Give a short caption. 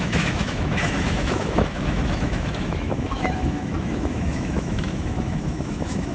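Steady rumble of a train rolling along the rails, heard from on board a carriage, with a few faint clicks.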